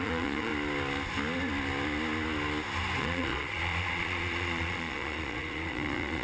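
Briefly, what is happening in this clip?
Suzuki LTR450 quad's single-cylinder four-stroke engine revving up and down over and over as it is ridden hard over dirt.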